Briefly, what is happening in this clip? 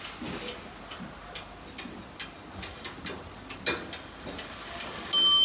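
French 1850 ormolu mantel clock with a thread-suspended pendulum movement ticking steadily.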